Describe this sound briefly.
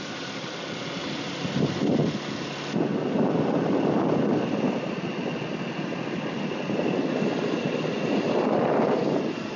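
Wind buffeting the microphone from a moving vehicle, in uneven gusts over the vehicle's road noise.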